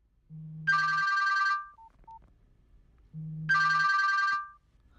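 Telephone ringing twice, each ring a trilling two-tone sound lasting about a second, with a low hum just before it; the rings come a little under three seconds apart.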